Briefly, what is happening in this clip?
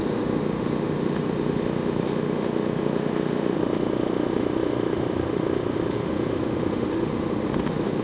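A faint, steady low hum with no rise or fall, and a few faint ticks.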